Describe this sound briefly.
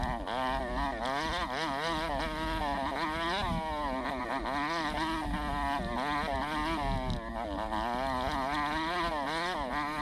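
Chinese-made 125cc four-stroke dirt bike engine revving up and down continuously as it is ridden over rough trail.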